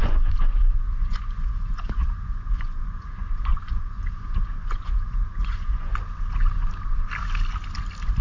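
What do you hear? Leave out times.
Shallow seawater splashing and sloshing in irregular bursts as a person wades through it and handles a fishing net, over a constant low rumble on the microphone.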